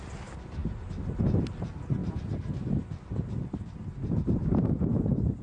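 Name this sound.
rifle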